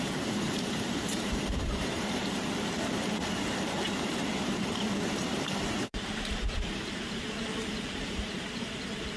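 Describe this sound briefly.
Steady outdoor background noise with no clear single source.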